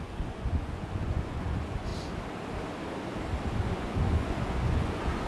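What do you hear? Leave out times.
Uneven low rumbling noise like air buffeting a close microphone.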